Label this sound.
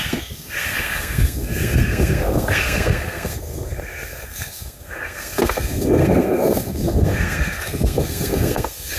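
footsteps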